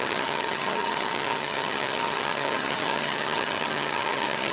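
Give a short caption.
CNC wood router running: a steady high whine over a constant rushing noise.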